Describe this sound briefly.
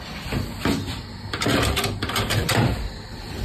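Philips CD 160 CD player being worked by hand: a series of sharp clicks from its front-panel buttons and mechanism, with several stretches of mechanical whirring as the disc drawer opens and closes and the player handles the disc.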